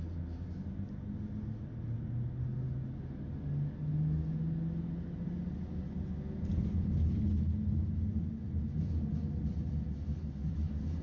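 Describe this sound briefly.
ABB UBp electric train with thyristor power control pulling away and gaining speed.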